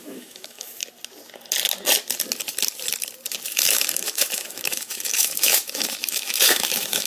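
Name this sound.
foil wrapper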